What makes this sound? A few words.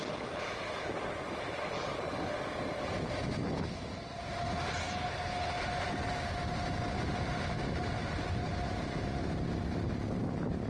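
jet engine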